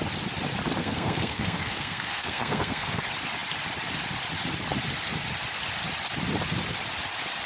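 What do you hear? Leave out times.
Heavy monsoon rain pouring steadily.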